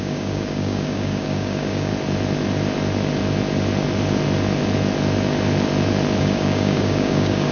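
Steady low hum that pulses evenly about four times a second, with a faint held tone above it, slowly growing louder.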